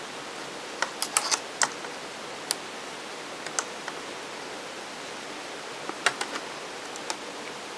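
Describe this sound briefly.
Scattered small plastic clicks and taps from a laptop keyboard being handled while its ribbon cable is fitted into the connector.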